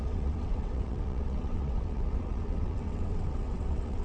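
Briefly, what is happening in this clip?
Low, steady rumble of a car waiting in stopped traffic, heard from inside the car.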